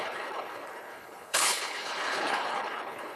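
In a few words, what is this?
pistol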